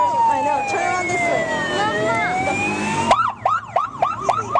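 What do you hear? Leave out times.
Police sirens: a fast yelp overlapping a slow wail that falls and rises again.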